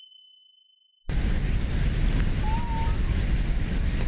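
A chime fades out over the first second, then loud wind buffeting the microphone cuts in abruptly with a low rumble. A faint short wavering call is heard about halfway through.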